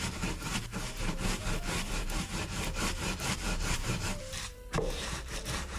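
Wooden rolling pin rolled back and forth over cookies sealed in a plastic bag on a wooden board, crushing them into crumbs with a dense crackling crunch and the crinkle of the bag. A single sharp knock comes about five seconds in.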